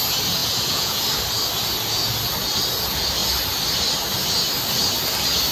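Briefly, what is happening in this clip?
Steady outdoor ambience: a low rumble under a constant high-pitched insect drone, with no distinct events.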